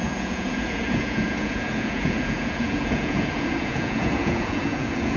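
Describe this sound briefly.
Cologne Stadtbahn light-rail train passing close by.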